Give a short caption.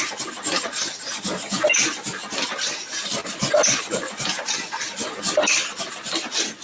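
Clamshell platen press, a foil press set up for die cutting, running and perforating and punching paper sheets.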